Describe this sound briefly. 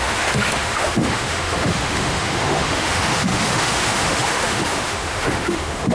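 Irregular knocks and thumps on a small fishing boat, about a dozen, over steady wind and sea noise.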